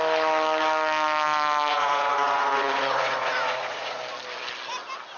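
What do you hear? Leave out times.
Aerobatic propeller plane's engine passing by, its drone sliding down in pitch as it goes past.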